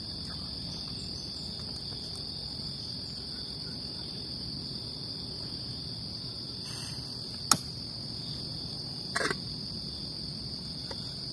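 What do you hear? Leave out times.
Steady, high-pitched drone of an insect chorus, with a few sharp clicks and knocks from cookware being handled.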